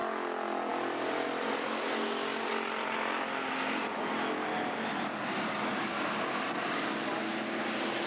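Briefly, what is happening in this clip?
Street stock race cars' engines running hard around the track, their pitch rising and falling over and over as the cars accelerate, lift and pass by.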